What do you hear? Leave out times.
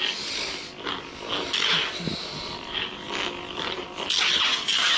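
Saberforge Eris replica lightsaber with a veteran-tier soundboard playing its swing sounds as the blade is swung about: a series of whooshing swings, some in quick succession, over a faint steady hum.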